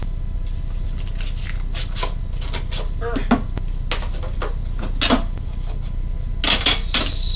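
Plastic shrink wrap crinkling as it is pulled off a cardboard-and-tin trading card box, with scattered rustles and clicks of the box being handled. The loudest are a pair of knocks near the end, over a steady low hum.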